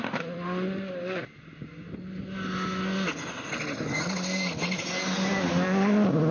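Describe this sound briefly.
Skoda Fabia R5 rally cars' turbocharged four-cylinder engines driven hard on gravel in about four passes, the engine note climbing and stepping down with each gear change and lift. Loose gravel sprays from the tyres as the cars slide through the corners.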